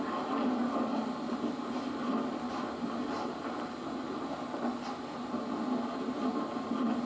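Steady hum and hiss of an old videotape sound track, with a few faint clicks.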